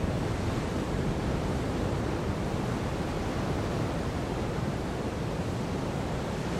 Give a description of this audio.
Sound of the waves, Very hot weather, Zoom H6+ Rode NT4